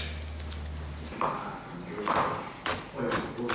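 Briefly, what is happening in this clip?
Chef's knife chopping coriander and garlic cloves on a plastic cutting board: irregular sharp knocks of the blade on the board.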